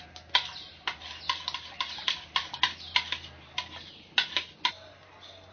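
Metal spoon stirring a thick sauce in an enamel bowl, clinking against the sides about two or three times a second, stopping about five seconds in.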